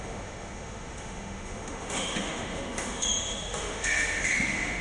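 Badminton doubles rally: sharp cracks of rackets hitting the shuttlecock, several in quick succession from about two seconds in, then a short high squeak of a court shoe on the floor for about a second near the end.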